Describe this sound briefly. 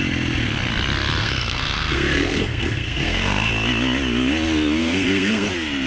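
Husqvarna FC350 four-stroke single-cylinder dirt bike engine running hard under load, heard from on board.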